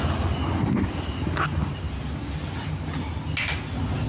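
Steady low background rumble with a faint high tone that comes and goes, and a few soft taps.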